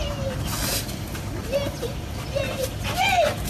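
A dog whining softly: about four short, high whines, each rising and falling in pitch.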